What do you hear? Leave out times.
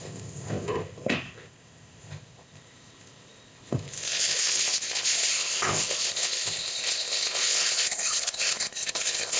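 Tofu-and-besan-flour omelette batter frying in a wok, with a glass lid on the wok.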